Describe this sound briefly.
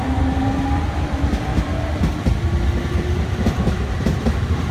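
Electric commuter trains at a station.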